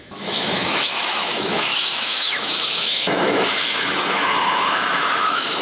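Vacuum cleaner switched on, its motor rising to a steady loud rushing hiss within the first second. The hose nozzle is worked over cloth, and the airflow's tone wavers briefly near the end.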